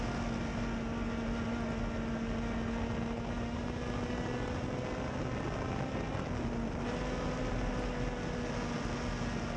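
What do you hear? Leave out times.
Dirt late model race car's V8 engine running hard at a near-steady pitch, heard from inside the cockpit with heavy wind and road noise.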